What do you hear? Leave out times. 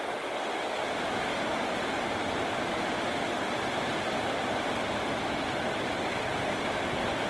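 Heavy rain pouring down, a steady, even rushing noise throughout.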